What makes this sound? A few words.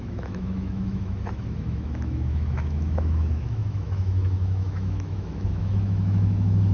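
car engine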